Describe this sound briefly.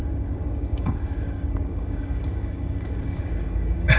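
A motor vehicle running steadily, a low rumble with a faint steady hum.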